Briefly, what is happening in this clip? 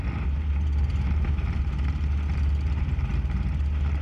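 Onboard sound of a SYRA 600 Mini Cup race car at racing speed: the car's 600cc engine runs steadily under load, with the strongest part a low rumble and no break throughout.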